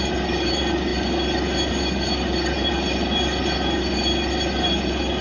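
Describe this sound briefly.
Borewell drilling rig running steadily: its engine and air compressor drone with several high steady whining tones over a low hum, while water from the struck aquifer gushes and sprays out of the bore hole around the drill pipe.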